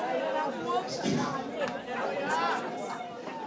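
Several voices talking over one another in a church hall, a mix of the preacher's voice and the congregation's.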